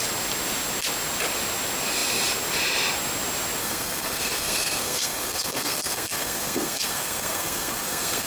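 Hands handling small foam and paper craft pieces on a board: one sharp click about a second in, soft rustles, then a run of light taps and clicks, over a steady faint hiss.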